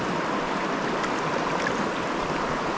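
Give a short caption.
Fast river water running steadily over a shallow riffle.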